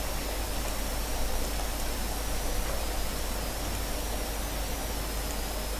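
Room tone from a voice-over microphone: a steady hiss with a low mains hum and a faint, wavering high whine, with no distinct sound events.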